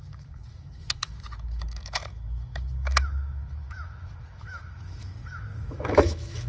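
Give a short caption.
About a dozen scattered sharp clicks and knocks over a low steady rumble.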